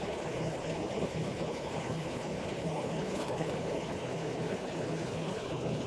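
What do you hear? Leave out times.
Steady, unbroken rushing noise.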